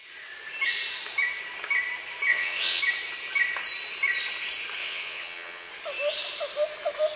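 Birds chirping over a steady background hiss: short chirps repeating about every half second, with higher falling calls mixed in. From about six seconds in there is a quick run of lower notes.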